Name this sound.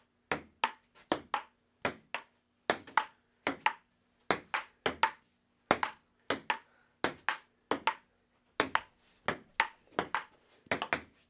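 table tennis ball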